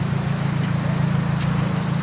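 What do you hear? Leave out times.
Nissan S13 sitting with its engine running: a steady low hum.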